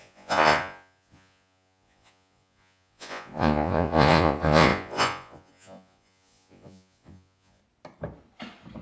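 Workshop handling noises at a bench vise: a short knock about half a second in, then a couple of seconds of metal clunking and rattling as the vise is worked and the steel knife blank is set in its soft jaws, with a few lighter knocks near the end.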